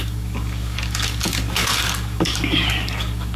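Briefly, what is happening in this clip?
Cooked lobster shell cracking as it is broken apart by hand to get at the meat.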